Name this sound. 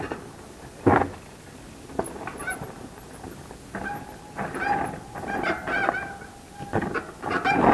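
bike brakes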